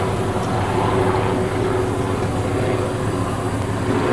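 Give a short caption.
Steady mechanical drone from a small steam locomotive on a hand-pushed railway turntable.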